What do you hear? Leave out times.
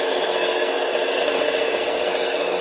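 Electric drive motors and hydraulic pump of a 1/14-scale radio-controlled vibratory road compactor whining as it drives through sand with its vibrating drum running, the pitch stepping up and down as the motors change speed.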